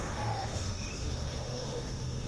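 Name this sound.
insect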